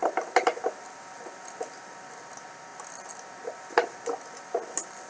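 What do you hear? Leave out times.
Hand screwdriver driving a screw through the metal anti-stringing teeth into the cashbox's plastic: a long run of irregular clicks and creaks as the screw turns and the box is handled.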